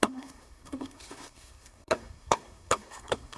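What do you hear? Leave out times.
A wooden mallet knocking on bamboo pegs and stakes, driving them into a bamboo raft frame: dozens of sharp wooden knocks at an uneven pace, sometimes in quick runs.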